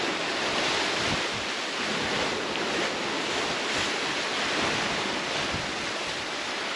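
Strong wind buffeting the microphone over the steady rush of choppy sea and white water churning in the catamaran's wake, the noise swelling and easing a little.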